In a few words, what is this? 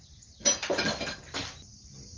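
metal bucket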